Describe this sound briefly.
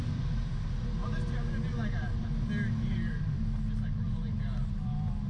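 Honda VTEC engine of a Rotrex-supercharged Mini Cooper accelerating hard, loud inside the cabin, with heavy drivetrain and road noise.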